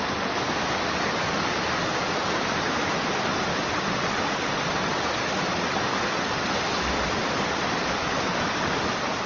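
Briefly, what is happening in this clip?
Steady rushing of running water.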